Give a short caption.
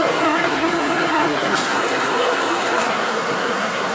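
1956 Herbert No. 4 capstan lathe running with a steady hum and whine while a Coventry die head cuts an M20 thread on 20 mm bar.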